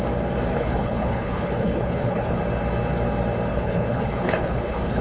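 Steady low electrical hum and hiss of room tone, with one faint tick about three-quarters of the way through.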